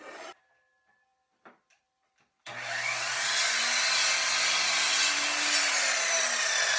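Sliding compound miter saw running and cutting a board to length. It starts abruptly a little over two seconds in and runs loud and steady, with a faint tone that rises and falls as the blade works through the wood.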